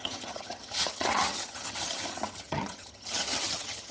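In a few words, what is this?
plastic bag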